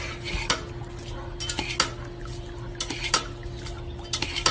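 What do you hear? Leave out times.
Dog working a paw-pedal water fountain.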